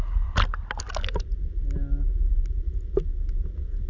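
Shallow seawater splashing and sloshing around the camera as it is dipped into the water, then a muffled underwater rumble with occasional faint clicks once the microphone is submerged.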